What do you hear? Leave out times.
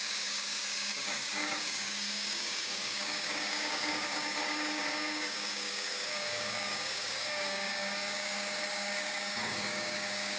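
Metabo KFM 15-10 F edge milling machine running under load, its cutter head milling a 7 mm chamfer along the edge of a metal plate. It makes a loud, steady motor whine over the continuous rasp of the cut.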